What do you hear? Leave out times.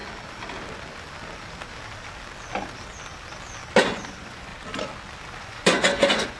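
Raw sweet potato chunks dropped by hand into a small frying pan on a camp stove. There are a few loud clattering knocks of pieces and the metal plate against the pan, over a steady hiss of heavy rain.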